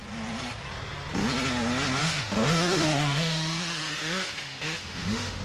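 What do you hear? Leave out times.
Youth dirt bike engines racing past one after another, their pitch climbing and dropping again and again as the riders work the throttle. Several bikes swell louder as they come by.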